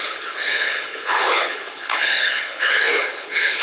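A person breathing hard from exertion: heavy, gasping breaths, one about every second to second and a half.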